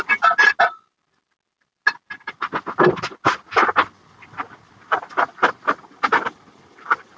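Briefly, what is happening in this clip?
Rustling and clicking of packaging and small telescope-mount parts being handled on a table, in several short bursts with pauses between.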